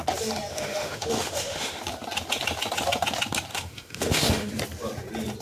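Handling noise: light clicks and rustles as a plastic DVD case is turned over, with a louder rustle about four seconds in.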